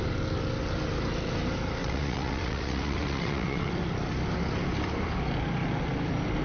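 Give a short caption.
Motorcycle engine running while riding in traffic, with steady road and wind rumble.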